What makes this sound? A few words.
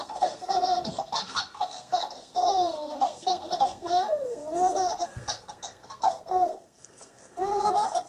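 baby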